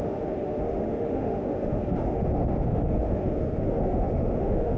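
Wind buffeting the microphone, a low rumbling noise that grows stronger and gustier about two seconds in.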